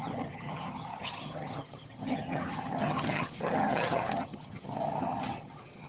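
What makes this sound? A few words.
dog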